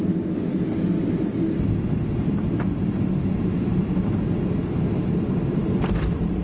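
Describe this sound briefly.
Jet airliner cabin noise: a steady drone of engines and airflow with a low hum underneath.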